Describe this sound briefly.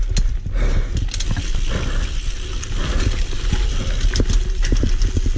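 Single-speed mountain bike being ridden over a dirt singletrack trail: a constant irregular run of knocks and rattles as the bike jolts over bumps, over a steady low rumble.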